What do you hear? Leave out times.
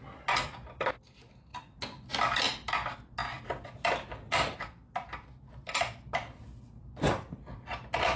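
Sharp metal clicks and clinks of a tool working the governor gear and shaft inside the open aluminium crankcase of a Predator 212 engine as the governor is pried out.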